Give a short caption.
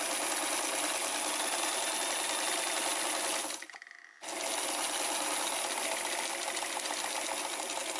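Electric sewing machine running steadily, stitching a straight seam through paper.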